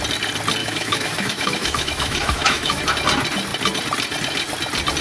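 Small stationary engine running steadily at idle, with a regular tick about three times a second over a low hum.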